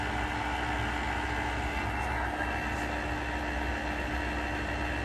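Enshu F2 horizontal milling machine's spindle running unloaded at 530 rpm: a steady, even machine hum with a faint steady tone through it.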